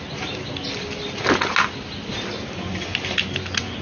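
Small plastic clicks and snaps as the Iron Spider figure's yellow spider legs are pushed into the sockets on its back, the two sharpest close together about one and a half seconds in, then a few lighter ticks.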